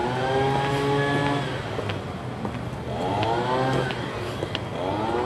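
A vehicle engine accelerating, its pitch climbing in three rising sweeps about two seconds apart, each one levelling off before the next.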